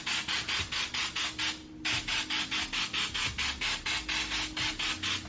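Aerosol baking spray with flour in it hissing into a bundt pan in rapid, even spurts, about six a second, with a short break about two seconds in.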